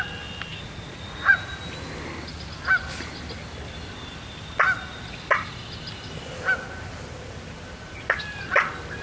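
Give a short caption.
Turkey yelping and clucking: scattered single sharp clucks.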